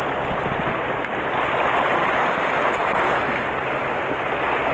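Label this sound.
ocean waves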